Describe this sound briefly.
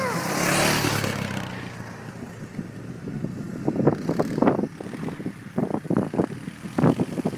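Quad bike (ATV) engine running steadily at low speed, with people calling out, whooping and laughing over it.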